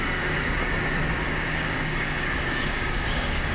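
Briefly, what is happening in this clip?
A bus's engine and road noise heard from inside while driving, with two horn blasts.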